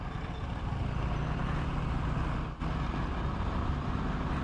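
Yamaha NMAX 155 scooter's single-cylinder engine running steadily under way, with road and wind noise; the sound dips briefly about three seconds in.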